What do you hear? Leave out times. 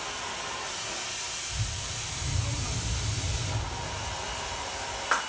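A steady hiss.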